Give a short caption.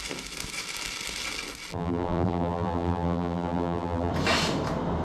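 Welding arc crackling and hissing steadily.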